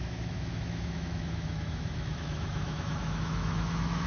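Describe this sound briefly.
Several military vehicles driving past one after another at low speed on grass, their engines running with a low hum that swells and fades as each goes by.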